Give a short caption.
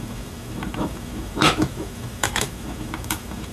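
Mini magnet balls clicking against each other and against a plastic card as a block of them is pressed and squared up by hand.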